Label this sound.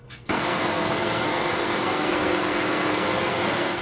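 lathe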